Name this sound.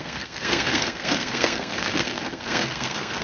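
plastic bag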